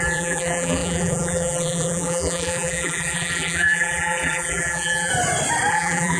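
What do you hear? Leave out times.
Roosters crowing a few times in drawn-out, pitched calls over a steady high hiss.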